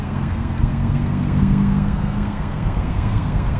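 Steady low rumble of road traffic, with a vehicle's engine hum swelling and fading about one and a half seconds in.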